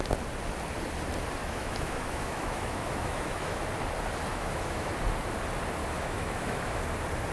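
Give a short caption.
Shallow mountain creek rushing over rocks in a steady, even rush.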